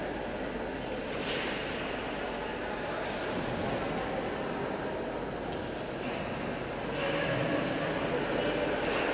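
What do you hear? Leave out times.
Indistinct background chatter of people in an ice rink hall, over a steady low hum.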